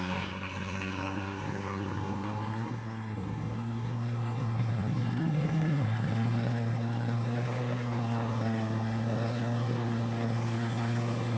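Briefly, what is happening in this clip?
M4A1 Sherman tank driving over soft ground, its Continental R975 nine-cylinder radial engine running with a steady deep drone over the sound of its tracks.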